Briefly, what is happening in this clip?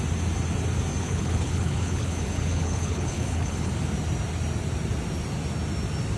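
Cabin noise of a single-engine propeller plane in flight: a loud, steady engine and propeller drone with rushing air.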